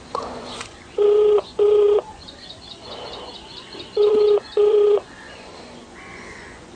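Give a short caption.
Phone ringback tone played through a smartphone's loudspeaker.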